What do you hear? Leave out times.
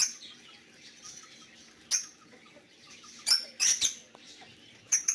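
Lovebirds giving short, sharp, shrill chirps, about ten of them spread irregularly, some in quick runs of two or three.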